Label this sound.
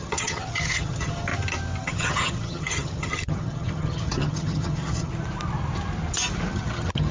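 charcoal stove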